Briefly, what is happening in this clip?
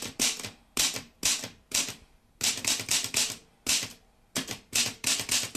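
Typewriter keys clacking in rapid runs of keystrokes, broken by short pauses, the sound of text being typed out.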